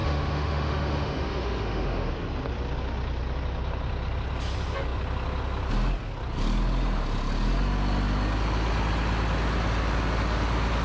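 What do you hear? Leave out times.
1999 Mack mixer truck's diesel engine idling steadily.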